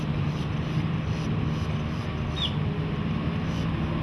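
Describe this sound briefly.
Volvo Penta 5.7 GL V8 marine inboard engine idling steadily, just after being started.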